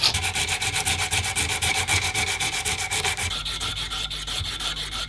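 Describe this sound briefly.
Back-and-forth abrasive strokes on metal, worked by hand.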